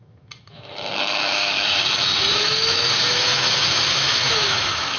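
Procraft PW 1100 ES 125 mm angle grinder with a wire brush fitted, running free at its top speed setting. It is switched on with a click about half a second in, spins up smoothly over about a second, runs steadily, then is switched off near the end and winds down. The gradual run-up is its soft-start feature working.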